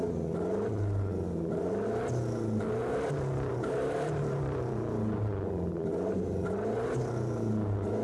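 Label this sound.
truck exhaust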